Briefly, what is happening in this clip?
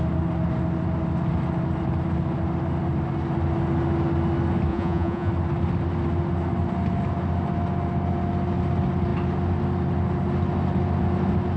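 Wright Pulsar single-deck bus heard from inside the passenger saloon while cruising: a steady engine and drivetrain drone with a whine that slowly rises in pitch as the bus gathers speed.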